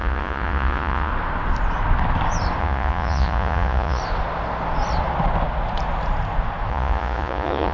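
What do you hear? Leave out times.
Outdoor wind noise rumbling on the microphone.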